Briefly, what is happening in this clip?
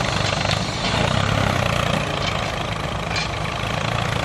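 A toy model tractor and its motor-driven rotary tiller running steadily, engine-like, as they work through sand.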